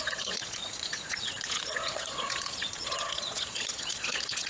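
Icelandic Sheepdog puppy chewing and crunching a piece of chicken wing, with many short sharp clicks of teeth on meat and bone. A dog barks a few times in the background.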